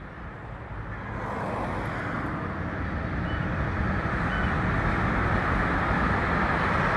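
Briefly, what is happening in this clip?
Rooks cawing over and over at their colony of nests, many short harsh calls one after another.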